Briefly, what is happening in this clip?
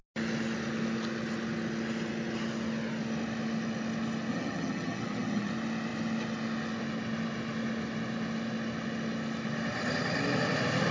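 CLAAS Jaguar 840 self-propelled forage harvester running under load as it cuts and chops standing maize for silage: a steady engine and machinery hum with a held tone.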